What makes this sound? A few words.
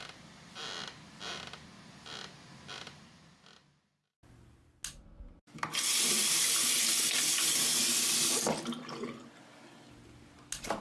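water tap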